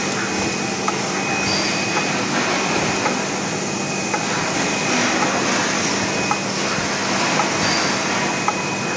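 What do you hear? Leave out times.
BOPP wrap-around bottle labelling machine running steadily.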